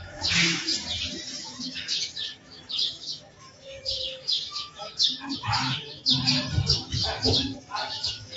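Bird-like chirping throughout, over quiet rustling and handling as hands work fishing line against a canvas bag, with a few soft low knocks in the second half.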